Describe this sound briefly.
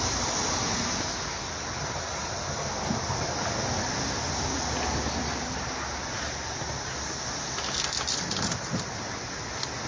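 Plastic squeegee working wet window-tint film against the inside of a minivan's rear glass.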